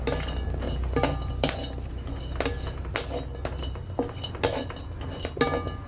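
A wooden spatula scrapes and knocks against a metal tava while sliced coconut is stirred and dry-roasted. The irregular strokes come about one or two a second, and each leaves the griddle ringing faintly.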